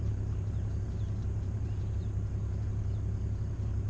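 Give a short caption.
Steady low hum of an idling engine, with faint short high chirps now and then.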